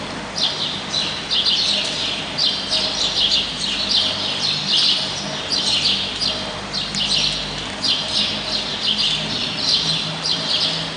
birds in courtyard during rain
birds, courtyard, rain, rome, italy